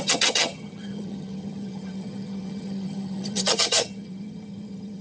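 Cordless drill driving small screws up into the underside of an aluminium top rail: two short bursts of rapid clicking, one at the start and one about three and a half seconds in, over a steady low hum.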